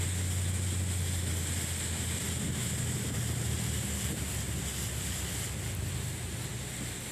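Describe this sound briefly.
Passenger ferry's engines droning with a steady low hum over wind and water noise.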